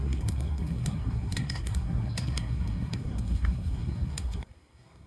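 Metal spoon clinking against small ceramic bowls as egg mixture is spooned into them: a run of light clinks, some with a brief ring. Under it a loud steady low rumble that cuts off suddenly near the end.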